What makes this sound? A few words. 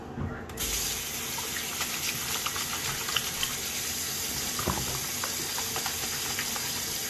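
water tap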